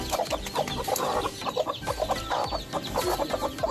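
Hens clucking: a steady run of short clucks, several a second.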